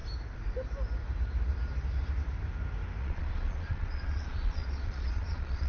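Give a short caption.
A low, steady rumble of wind on the microphone.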